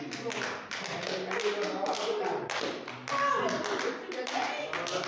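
Hands clapping quickly and steadily, about five or six claps a second, over several people's voices.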